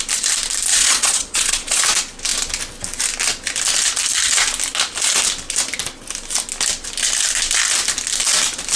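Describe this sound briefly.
Foil trading-card pack wrappers crinkling and tearing as they are peeled open by gloved hands. The crackling is irregular and continuous.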